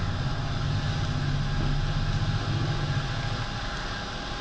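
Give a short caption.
Steady background hiss and hum.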